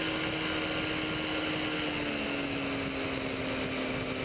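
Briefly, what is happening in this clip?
Powered parachute's engine and propeller droning steadily in flight, with wind rushing over the helmet-mounted camera.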